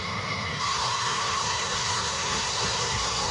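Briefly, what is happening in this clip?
Xian Y-20 transport's four turbofan engines whining steadily as it taxis, with several high tones held over a rushing noise.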